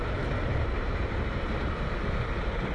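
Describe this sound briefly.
Motorcycle engine running while riding along, with heavy wind and road noise on the microphone.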